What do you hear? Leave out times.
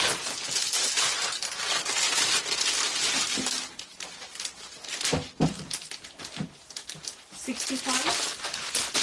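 Clear plastic wrapping crinkling and a silk saree rustling as it is unwrapped and handled. The rustling comes in bursts.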